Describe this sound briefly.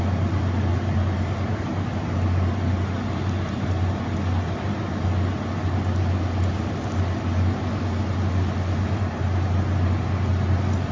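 A steady low machine hum over a noisy rumble, unchanging throughout.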